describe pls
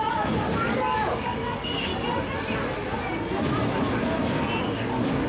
Soundscapes > Urban
Loud India (Moon Dance Café)
Temple, Yoga